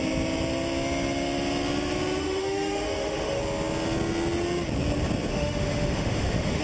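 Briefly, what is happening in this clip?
Sportbike engine running hard on a race track, its pitch climbing, easing off and climbing again through the corners.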